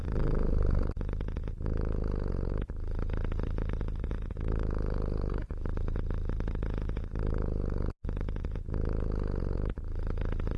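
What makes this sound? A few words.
cat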